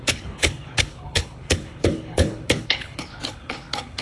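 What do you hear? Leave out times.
Wooden pestle pounding salt, red chillies and garlic in a mortar.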